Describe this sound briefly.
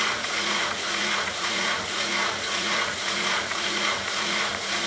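Bosch Logixx washing machine's drain pump pumping out water, a steady hum that sounds rough, with a regular pulsing as the drum turns slowly with waterlogged pillows before the final spin.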